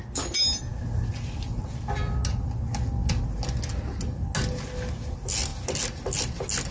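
Hand tools working a brake-hose banjo bolt into a brake caliper: a sharp metallic clink about half a second in, then a run of short scraping clicks over the last three seconds.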